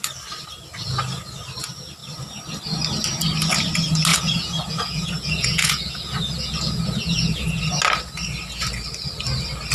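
A knife scraping the scales off a small whole fish and cutting into it on a cutting board: a run of scrapes and sharp clicks, the sharpest about eight seconds in.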